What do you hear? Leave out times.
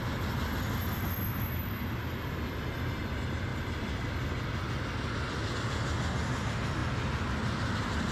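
Freight train of railway tank cars rolling past close by.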